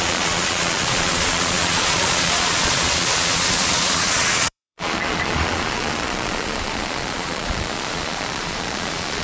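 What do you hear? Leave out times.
Steady rushing of a tall waterfall plunging down a rock face, an even wash of water noise.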